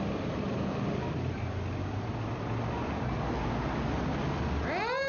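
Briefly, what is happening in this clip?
Pierce rescue fire truck's diesel engine rumbling as it pulls out.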